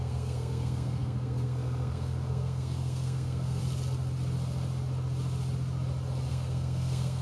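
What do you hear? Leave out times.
Passenger ferry's engine running steadily under way, a loud, even low drone with the rush of wind and water over it.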